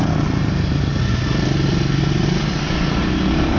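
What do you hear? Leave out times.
Off-road vehicle's engine running while riding, its speed drifting up and down with the throttle, with scattered knocks and rattles.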